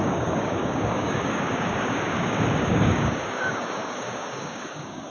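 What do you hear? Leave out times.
Ocean surf breaking and washing up the sand in a steady rush.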